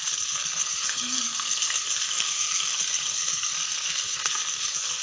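Chopped okra, tomato and green chillies frying in a steel pan, a steady, even sizzle.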